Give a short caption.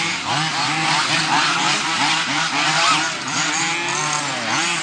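Several 1:8 scale nitro RC off-road buggies running together, their small two-stroke glow engines revving up and down in a high, buzzing, overlapping whine.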